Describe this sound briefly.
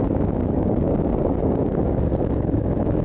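Vehicle engine running under steady wind rush.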